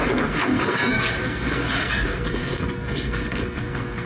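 Engine cooling fan, being wiggled off its hub, knocking against a block of wood wedged in front of the radiator to protect it: a few light knocks and clatter in the first second, then quieter handling noise.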